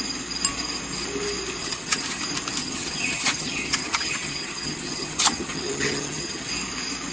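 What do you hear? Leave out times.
Steady background noise with a thin, steady high-pitched tone running through it. It is broken by scattered sharp clicks and knocks.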